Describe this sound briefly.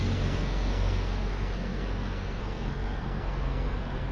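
Road traffic on a wet street: a double-decker bus passes close by.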